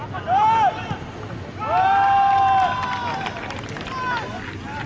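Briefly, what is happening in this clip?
Players shouting on a football pitch.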